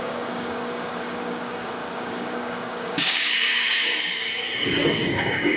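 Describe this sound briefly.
Seibu 2000 series electric train humming steadily.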